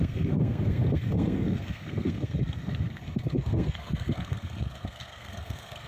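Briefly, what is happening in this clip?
Tractor engine running steadily at a distance while it pulls a ridger through a field.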